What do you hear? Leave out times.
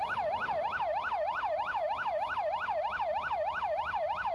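Emergency vehicle siren sounding a fast, steady yelp.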